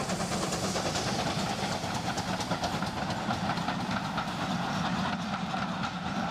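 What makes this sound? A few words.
steam train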